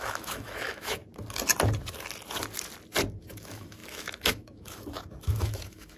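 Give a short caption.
Slime mixed with clay, floam beads and glitter being kneaded, stretched and squeezed by hand, giving quick irregular clicks and pops.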